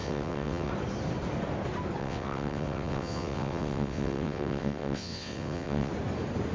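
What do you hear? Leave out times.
Coal train's freight cars rolling steadily past close by, the wheels clattering over the rail joints.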